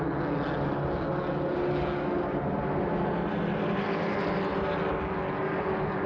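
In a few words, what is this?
race car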